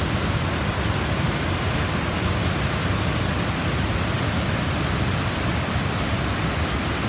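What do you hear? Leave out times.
Steady rush of a large Mekong waterfall and its whitewater rapids, a dense, deep, even noise.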